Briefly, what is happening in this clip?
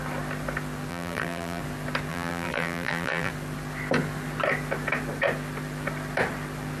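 A small screwdriver driving screws into the plastic cover of an electrical extension box.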